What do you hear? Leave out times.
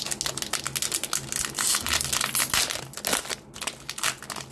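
Foil wrapper of a trading card pack crinkling and tearing as it is opened by hand.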